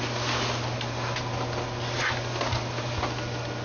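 A steady low hum with a few light clicks and knocks over it, the loudest a little past two seconds in.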